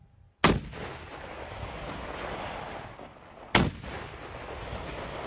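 Two sharp blasts from a shoulder-fired rocket launcher, about three seconds apart, each followed by a long rumbling echo.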